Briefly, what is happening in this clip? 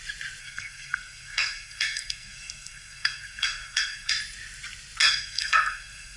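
Knife and fork carving roast goose in a glass baking dish.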